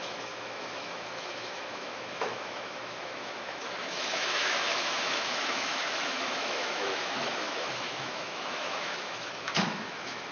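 Water running with a steady hiss that swells louder for a few seconds about four seconds in, with a few sharp knocks, the loudest near the end.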